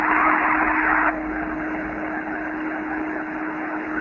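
Shortwave receiver static from an Icom IC-7300 on the 40-metre band in single sideband: a steady hiss clipped off above the voice range, with a steady low whistle of a carrier under it. The hiss drops noticeably about a second in, and there is a faint click just after the start.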